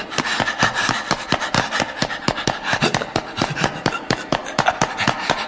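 An exhausted, wounded man's rapid, even panting, about five or six breaths a second, fading out near the end.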